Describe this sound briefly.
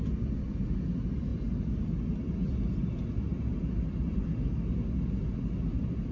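Steady low rumble inside the cabin of an Airbus A380 as it taxis, with an even level and no spool-up.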